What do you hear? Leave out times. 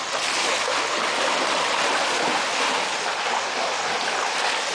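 Sea lions splashing as they swim at the surface of their pool: a steady wash of churning water with sharper splashes here and there.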